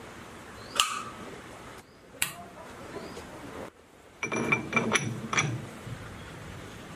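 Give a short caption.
Scattered metal clicks, knocks and clinks of hand work on a small bench lathe: handwheels turned and parts of the headstock and chuck handled.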